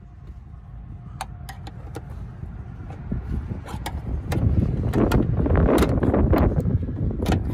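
Plastic interior trim on a pickup's door pillar being pried at its clips with a long screwdriver: plastic scraping and creaking with several sharp clicks, growing louder about halfway through.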